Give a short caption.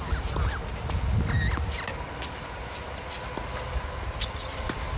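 Tennis ball struck by rackets on a serve and the following baseline rally.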